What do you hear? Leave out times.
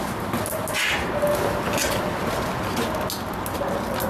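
Outdoor ambience with birds calling now and then, among many short sharp taps and clicks.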